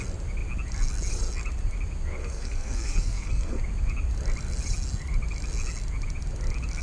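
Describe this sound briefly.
Night chorus of frogs and crickets at the water's edge.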